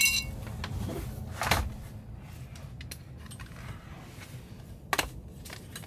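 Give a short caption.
Montero bamboo four-fold camp table being unfolded and set up: wooden slats knocking together and its metal legs and hinge latches clicking into place, many sharp clacks scattered throughout, over a steady low rumble.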